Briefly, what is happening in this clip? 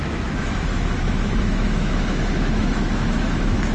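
Street traffic.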